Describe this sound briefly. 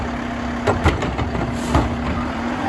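Mack LEU garbage truck with a McNeilus Contender body driving up the street.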